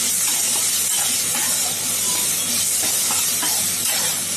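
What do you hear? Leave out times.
Chopped tomatoes, onions and spice paste frying in oil in a kadai with a steady sizzle, while a spatula stirs and scrapes against the pan in irregular clicks and scrapes.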